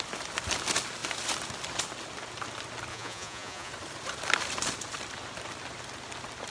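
Abaca fibre strips rustling and scraping as they are pulled through by hand, with a few short, sharp swishes scattered through a faint background.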